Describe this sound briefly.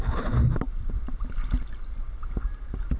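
Pool water lapping and sloshing against an action camera's waterproof housing held at the surface, a steady low rumble.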